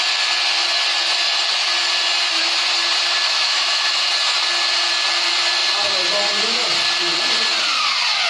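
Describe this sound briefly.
Electric rotary hammer drill running steadily at constant speed as its bit bores into ceramic wall tile.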